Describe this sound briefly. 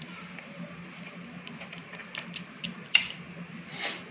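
A knife scoring soft dough on a parchment-lined baking tray: light clicks and scrapes of the blade against paper and tray.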